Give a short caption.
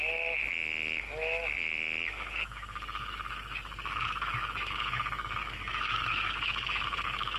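Frogs calling.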